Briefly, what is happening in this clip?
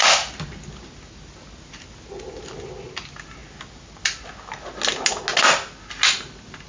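Nikon F3 35mm SLR being cocked with its wind-on lever and its titanium-foil focal-plane shutter fired, with the multiple-exposure lever set so the film does not advance. It is a run of sharp mechanical clicks in two groups.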